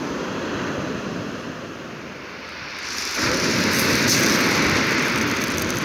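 Sea surf breaking on a shingle beach, with wind buffeting the microphone. The surf swells louder about halfway through.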